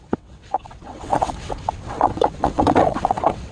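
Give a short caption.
Irregular clicks, knocks and rustling, as of things being handled.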